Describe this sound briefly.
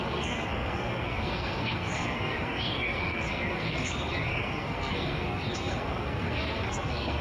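Small birds chirping faintly over a low, steady background hiss, with many short high calls and a few warbling phrases.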